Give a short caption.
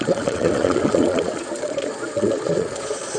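Scuba diver breathing through a regulator underwater.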